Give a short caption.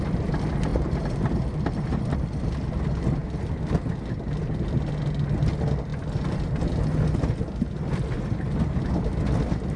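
Inside the cab of a 4x4 driving slowly over a rocky dirt trail: a steady low engine drone, with tyres crunching over gravel and stones and the cab rattling as the vehicle rocks.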